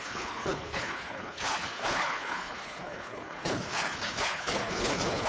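Ice hockey play heard up close: skates scraping the ice and sticks clattering, with loud thumps about one and a half seconds in and again around three and a half and four and a half seconds in.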